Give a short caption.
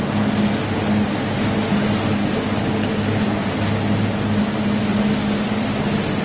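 Twin 250 hp outboard motors running steadily while trolling, a constant hum over the rush of the boat's wake.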